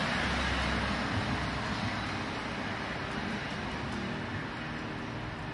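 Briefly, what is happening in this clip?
Road traffic.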